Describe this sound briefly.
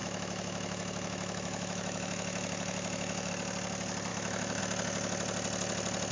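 Bombardier MPV-20's three-cylinder diesel engine idling steadily and nicely with its hood off.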